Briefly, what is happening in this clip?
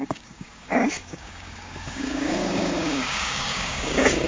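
White baekgu puppies growling in short, irregular bouts as they play-fight in a litter.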